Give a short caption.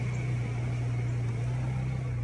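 Polaris side-by-side utility vehicle driving, its engine running with a steady low drone.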